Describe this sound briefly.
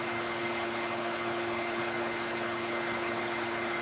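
Echo backpack leaf blower's two-stroke engine running at a constant speed while the blower pushes a steady rush of air, with an unchanging hum and a thin high whine.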